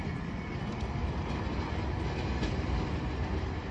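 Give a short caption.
Hiroden 1900-series tram (car 1908) running away along street-running track.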